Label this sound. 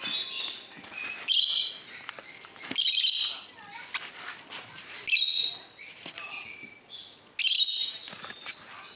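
parrot chick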